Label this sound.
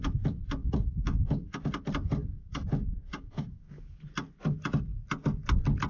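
clicks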